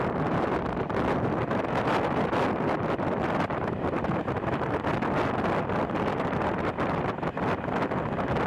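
Loud, steady wind rushing over the microphone held out of a moving passenger train's window, mixed with the train's running noise on the track.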